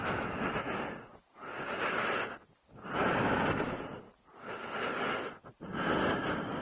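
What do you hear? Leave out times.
A person breathing close to the microphone.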